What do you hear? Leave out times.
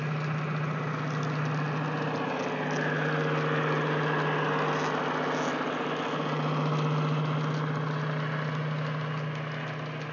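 The sound decoder in a Bachmann Class 55 Deltic model plays Legomanbiffo's Napier Deltic diesel engine sound through an EM2 speaker: a steady engine drone.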